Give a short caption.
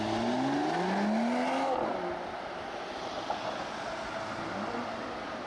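Mercedes-AMG GLE 53's 3.0-litre six-cylinder engine accelerating.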